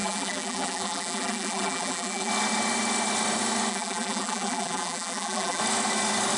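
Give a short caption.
DoAll TF 14 band saw running with no cut under way: a steady machine hum with a strong low note and a fainter high whine that hold even throughout.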